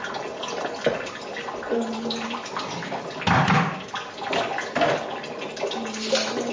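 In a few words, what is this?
boiling water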